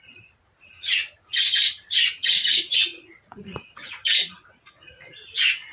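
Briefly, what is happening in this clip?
A bird calling.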